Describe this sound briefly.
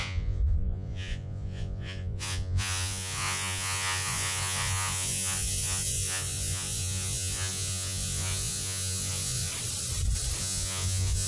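Airbrush spraying acrylic paint.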